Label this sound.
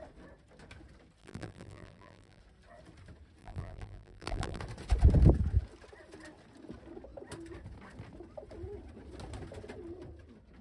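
pigeon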